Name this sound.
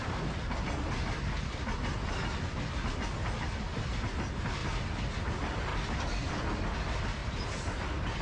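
freight train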